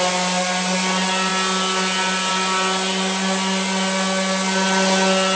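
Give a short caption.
Random orbital sander running steadily with a constant hum as it sands a bare oak desktop with 120-grit paper.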